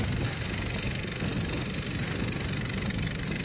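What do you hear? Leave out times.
Engine of a motorized snow tow running steadily while it pulls a sled across a snow-covered frozen lake, with a continuous loud rush of travel noise.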